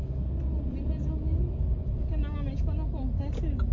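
Steady low rumble of a car's engine and tyres heard from inside the cabin while driving slowly in traffic, with voices talking low in the car.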